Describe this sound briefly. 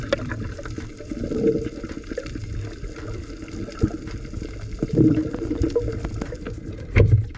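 Muffled underwater water noise heard through a submerged camera: irregular bubbling and gurgling that swells and fades.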